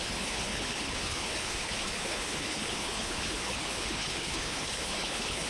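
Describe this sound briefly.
Stream water running steadily, a continuous even rush with a faint low rumble underneath.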